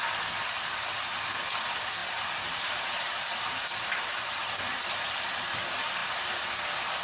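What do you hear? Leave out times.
Hot oil sizzling as rice-flour kaliyadakka balls are dropped in one by one and fry. The sizzle is faint and steady and grows louder as more balls go in, with occasional sharp pops.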